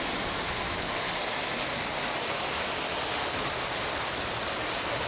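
Water rushing steadily along the hull of a sailing yacht under way, an even hiss of wake and broken water.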